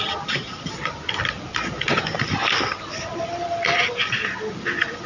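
Sheet of lined notebook paper being folded by hand on a hard board: soft rustles and crinkles with scattered sharp clicks and taps as the creases are pressed flat, the loudest about four seconds in.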